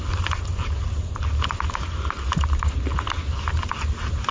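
Baitcasting reel being cranked in short, uneven turns while a frog lure is worked back, giving a run of irregular small clicks and ticks over a steady low background hum.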